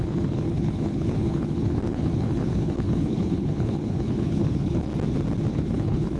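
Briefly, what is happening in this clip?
Boeing 777-300ER's GE90-115B engines at takeoff thrust, heard inside the cabin as a steady loud noise through the takeoff roll and liftoff.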